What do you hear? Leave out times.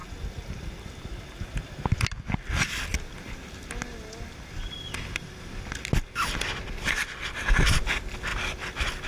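Scattered sharp bangs and knocks over a low background.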